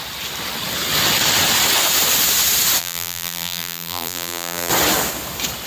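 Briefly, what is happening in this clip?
Small waves breaking and washing up a sand beach in three slow surges.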